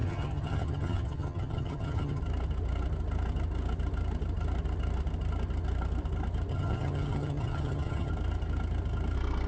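Old MerCruiser boat engine running steadily at idle out of the water, kept alive by a hot-wired ignition coil after the coil lost its 12 volts once the starter cut out.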